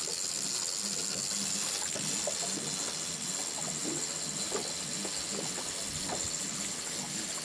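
Low steady hum of a boat motor, with light water splashing and small knocks against the hull.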